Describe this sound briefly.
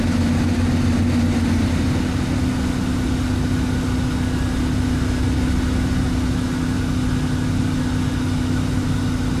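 Water cannon truck running steadily, a low, even engine drone with no change in speed.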